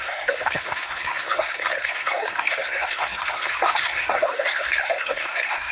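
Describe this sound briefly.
Shallow stream trickling and running over a sandy, stony bed as a steady watery hiss.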